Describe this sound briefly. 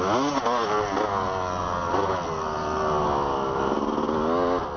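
Dirt bike engine ridden hard around a motocross track, heard close from on board: the pitch climbs and drops again and again as the rider accelerates, shifts and backs off.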